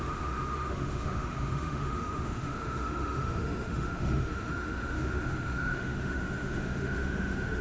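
Inside a MAN Lion's City Hybrid city bus under way: the electric drive's whine rising slowly in pitch as the bus gathers speed, over a steady low rumble from the drivetrain and road.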